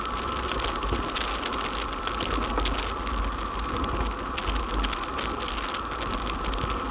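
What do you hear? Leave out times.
Bicycle rolling at speed: steady wind rush on the bike-mounted camera's microphone with tyre noise from the grooved asphalt, a steady hum and fine crackle.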